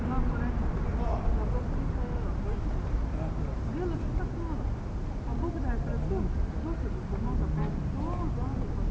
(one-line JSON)
{"title": "Magdalenski park, Slovenia - corners for one minute", "date": "2012-08-08 15:34:00", "description": "one minute for this corner - jezdarska ulica and žitna ulica", "latitude": "46.55", "longitude": "15.64", "altitude": "280", "timezone": "Europe/Ljubljana"}